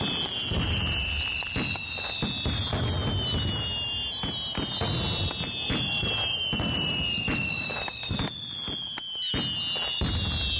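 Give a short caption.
Fireworks.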